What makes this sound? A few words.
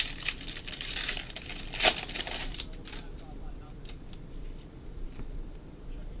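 card pack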